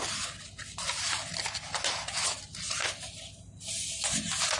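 Textbook pages being turned by hand: a series of short papery rustles and swishes as the pages are flipped and smoothed flat.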